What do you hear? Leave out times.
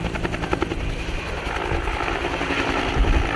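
UH-1 Huey helicopter running, its turbine and rotor giving a steady drone with several held low tones.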